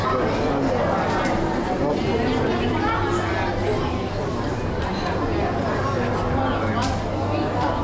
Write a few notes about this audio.
walking down the small streets